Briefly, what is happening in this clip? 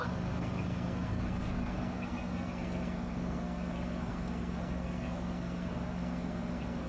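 Canada geese calling.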